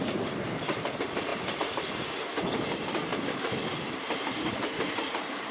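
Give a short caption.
A diesel regional railcar passes close by.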